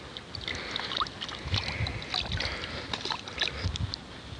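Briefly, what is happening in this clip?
Small splashes and plops on a pond's surface as pieces of bread are tossed in, with water sloshing.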